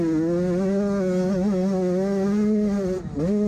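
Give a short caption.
An 85cc two-stroke motocross bike's engine, heard from the rider's helmet, revving hard and rising in pitch through the gears.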